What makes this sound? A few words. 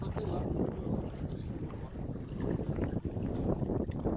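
wind and water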